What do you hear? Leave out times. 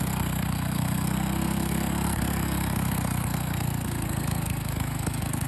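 Tecumseh single-cylinder small engine running with its throttle opened up, revved to pull more air through the carburetor.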